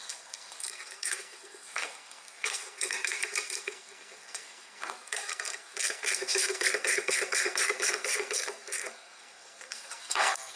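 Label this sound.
angle grinder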